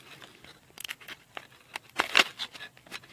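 Knife slicing open a foil MRE retort pouch, with crinkling of the pouch and a few short sharp clicks, the loudest about two seconds in.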